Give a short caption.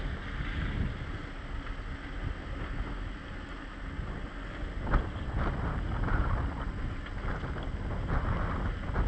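Jeep driving slowly over a rutted mud-and-rock trail.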